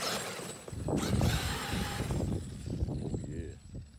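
Electric RC monster truck driving over a snowy lawn, its tires churning through the snow; the sound swells about a second in and fades as the truck moves away.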